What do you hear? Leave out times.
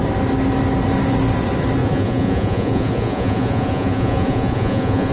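Steady hum and hiss of machinery running in a plant.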